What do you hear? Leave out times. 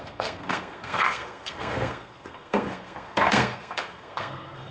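Household handling noises: a string of sharp clacks and knocks.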